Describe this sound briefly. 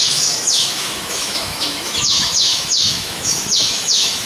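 A bird calling.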